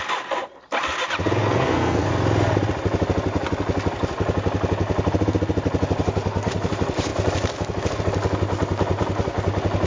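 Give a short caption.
A dirt bike's engine gives a few short bursts.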